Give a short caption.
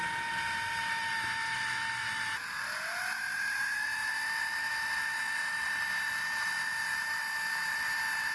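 Electric motor and propeller of a model airboat's ducted fan running with a steady whine.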